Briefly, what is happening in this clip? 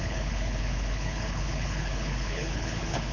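Komatsu PC220-7 excavator's diesel engine running steadily, heard from inside the cab.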